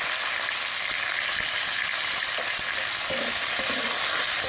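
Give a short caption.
Sliced onions dropping into hot oil in a metal kadai and sizzling loudly.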